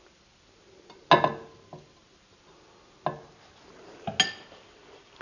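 A metal spoon knocking and clinking against a bowl and plate several times while scooping a soft filling, with the loudest knocks about a second in and near the end; one rings briefly.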